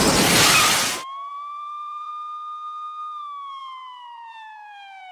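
A loud burst of noise cuts off about a second in, and a police siren takes over, wailing: it rises, holds, falls slowly, then sweeps back up near the end.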